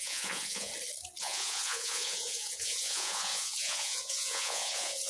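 A hand working flour into a wet, sticky yeast dough in a plastic bowl: soft, irregular mixing strokes, the dough still too wet to come together.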